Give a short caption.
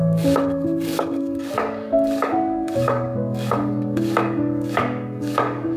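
Chef's knife slicing a red onion on a wooden cutting board.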